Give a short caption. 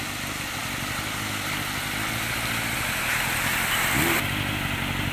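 Vehicles driving through floodwater on a road.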